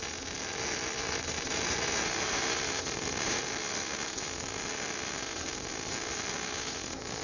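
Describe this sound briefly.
MIG welding arc running a fillet weld.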